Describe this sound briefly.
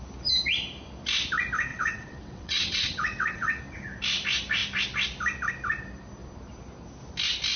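A drongo calling over and over.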